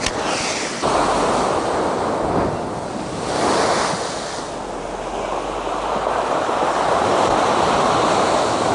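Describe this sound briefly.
Storm surf: big sea waves breaking and washing up the shore.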